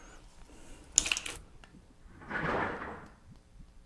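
Handling noises from a fresh bottle of apple cider vinegar being opened and poured into a measuring tablespoon: a click, a short sharp scrape about a second in, then a softer rustling swell.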